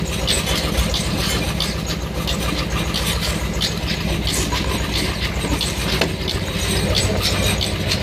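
Concrete pipe spinning machine running with a steady low hum, with scattered scraping and clicking from the steel pipe mould and wet concrete.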